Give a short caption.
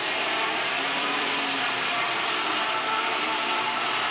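Home-built circular sawmill running, its blade sawing a log on the carriage.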